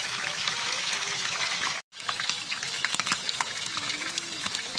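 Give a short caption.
Chicken pieces deep-frying in hot oil in a small camping pan: a steady sizzle with scattered crackling pops.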